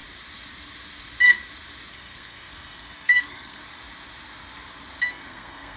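Spektrum iX-series RC transmitter beeping: three short, identical beeps about two seconds apart over a faint hiss.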